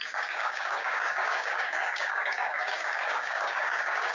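Audience applauding: many hands clapping in a dense, steady patter that starts abruptly.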